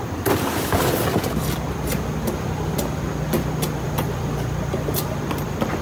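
A sharp snap under half a second in, then scattered light clicks and cracks of twigs, branches and dry plant litter being disturbed as someone moves through undergrowth.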